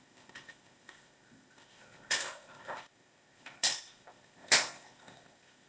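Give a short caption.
Laser-cut plywood pieces of a wooden mechanical-gear locomotive kit being handled and fitted together: scattered light clicks and taps.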